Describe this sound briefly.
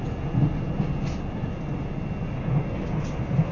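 Moving passenger train heard from inside the carriage: a steady low rumble of the running train.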